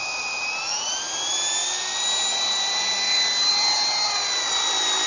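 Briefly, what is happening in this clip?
Esky King 3 RC helicopter, its motor and rotor whining steadily.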